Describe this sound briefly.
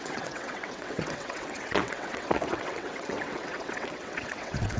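Steady rushing and trickling of hot-spring water from a steaming pool.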